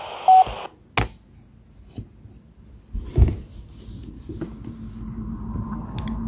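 Baofeng UV-S9 handheld radio hissing through its speaker microphone at the tail of an incoming transmission, with a short single-tone beep about half a second in; the hiss then cuts off as the squelch closes. A sharp click follows, then a soft handling thump.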